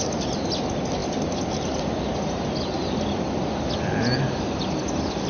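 Steady outdoor background hiss with insects chirping: a rapid high ticking that thins out after the first second or so, and a faint short chirp about four seconds in.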